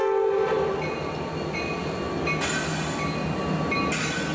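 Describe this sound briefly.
Norfolk Southern autorack freight led by an EMD SD70M and a GE Dash 9-44CW diesel locomotive approaching and passing, its rumble growing louder.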